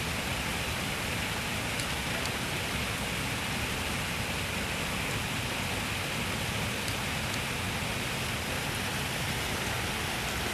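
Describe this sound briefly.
Waterfall's steady rush of falling water, unchanging throughout.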